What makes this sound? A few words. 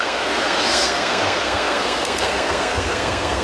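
ambient noise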